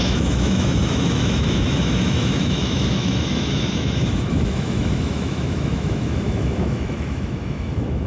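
Electric multiple-unit commuter train running across a concrete railway bridge: a steady rumble with a higher hiss that drops away about four seconds in, the whole sound easing off gradually as the train moves away.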